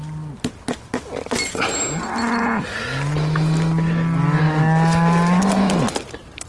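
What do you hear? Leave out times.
Cows mooing.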